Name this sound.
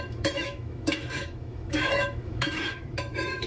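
spoon and skillet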